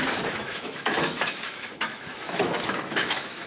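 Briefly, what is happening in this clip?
Clattering, knocking and scraping of a heavy scrap item being shifted and stood upright on a trailer, with several sharp knocks between longer rough scraping stretches.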